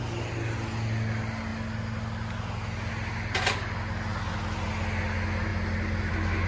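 Ram 1500's 5.7 L Hemi V8 running steadily at idle through a 3-inch exhaust with a Flowmaster Outlaw muffler in place of the factory muffler and the original resonators kept, heard at the tailpipe. It grows a little louder toward the end. There is one short click partway through.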